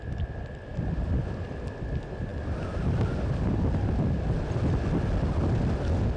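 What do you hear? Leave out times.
Wind buffeting the outdoor camera microphone.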